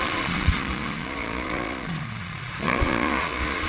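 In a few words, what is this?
dirt bike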